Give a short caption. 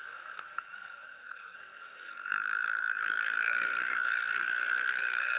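Dirt motorcycle engine running under throttle on an ice track.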